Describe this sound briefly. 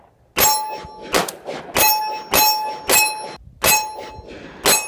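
9mm pistol bullets striking a 1/2-inch AR500 steel silhouette target, each hit a sharp clang that rings on with a steady metallic tone.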